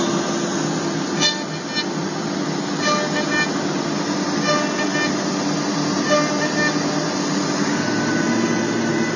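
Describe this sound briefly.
CNC router spindle running steadily while a dovetail bit cuts into a wood panel, with the dust extraction going.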